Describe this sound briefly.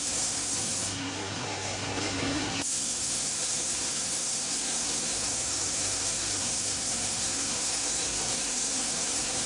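Compressed-air paint spray gun hissing steadily as paint is sprayed onto a car body, over a steady low hum.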